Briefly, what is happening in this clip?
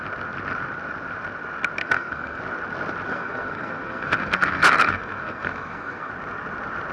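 Road bicycle coasting fast downhill on asphalt: a steady rush of wind and tyre noise with a high, steady hum, broken by sharp knocks as the bike hits bumps in the road.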